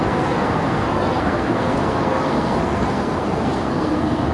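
Chikuho Electric Railway 2000-series electric car approaching from a distance: a steady, even running rumble, with a faint tone appearing near the end.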